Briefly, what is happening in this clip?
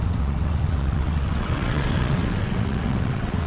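Street ambience with road traffic passing, a steady noisy rumble that swells now and then as vehicles go by.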